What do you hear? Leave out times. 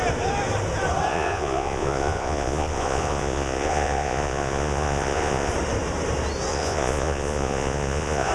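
Live samba school parade sound: the bateria's drums making a dense, continuous low rumble, with many voices singing the samba-enredo over it.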